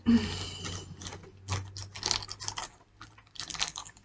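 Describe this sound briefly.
Packaging of a blind-bag toy crinkling and crackling in quick, irregular bursts of clicks as it is torn and opened by hand.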